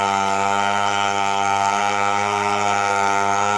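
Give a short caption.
Two-stroke chainsaw ripping a coconut log lengthwise at high revs, a steady high engine note.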